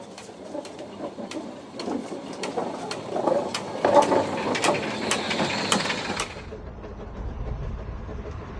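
Narrow-gauge steam locomotive passing close alongside, its motion working and steam hissing from the cylinders, over a regular clicking about twice a second. About two-thirds through, the sound changes abruptly to a low rumble.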